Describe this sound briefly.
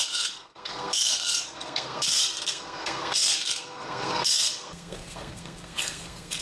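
Saw-sharpening machine working along a gang-saw blade.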